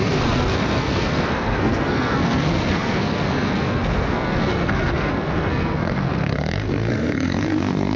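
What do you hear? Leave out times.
KTM 250 EXC TPI two-stroke dirt bike engine revving hard, its pitch climbing and dropping again and again as the rider accelerates and backs off. Heavy wind rush on the helmet-mounted microphone runs under it throughout.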